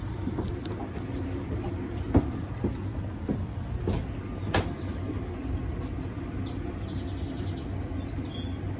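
A steady low machinery hum, with a few sharp clicks and knocks: the loudest about two seconds in and another about four and a half seconds in.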